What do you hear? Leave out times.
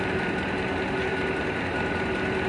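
Band sawmill running steadily without cutting: the blade and its drive give a constant mechanical whir with a faint steady whine.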